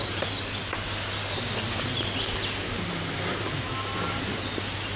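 Two sharp, short clicks about half a second apart, a second or so in, over a steady outdoor background with faint murmuring voices.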